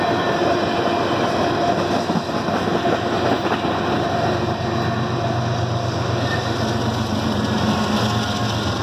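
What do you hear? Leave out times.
Empty railroad tank cars of a freight train rolling past, the wheels clattering steadily over the rails with a steady whine through most of the passage.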